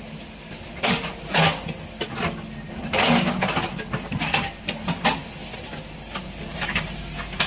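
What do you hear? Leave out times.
Hitachi EX120 hydraulic excavator's diesel engine running with a steady low hum, under a series of sharp cracks and knocks as the machine works through brush and small trees.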